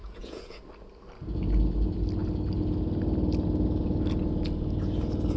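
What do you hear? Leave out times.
Close-miked chewing and biting of food, wet mouth sounds with small clicks.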